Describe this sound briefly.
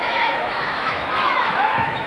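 Basketball bouncing on a hardwood gym floor amid crowd chatter in a large echoing gym, with short squeaks of sneakers on the court.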